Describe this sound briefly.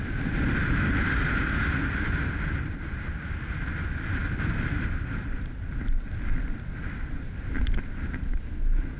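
Skis sliding and scraping over snow during a downhill run, with wind buffeting the microphone.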